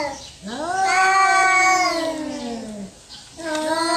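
Cats yowling in a territorial standoff: long, drawn-out wails that rise and then slowly slide down in pitch. One wail ends just after the start, a second runs to about three seconds in, and a third begins shortly after.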